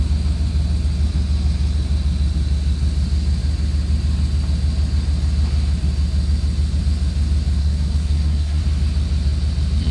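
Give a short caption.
Link-Belt 4040 log loader's diesel engine running under work, a steady low rumble.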